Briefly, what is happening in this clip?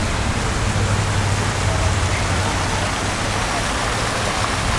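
Steady rushing and splashing of falling water.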